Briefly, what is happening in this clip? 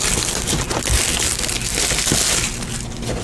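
A sealed 2018 Panini Classics Football hobby box being torn open: a sharp snap.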